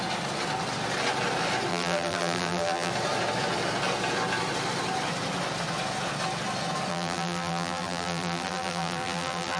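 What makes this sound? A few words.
shredder machine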